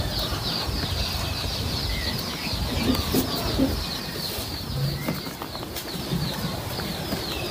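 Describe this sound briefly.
Birds chirping and chickens clucking.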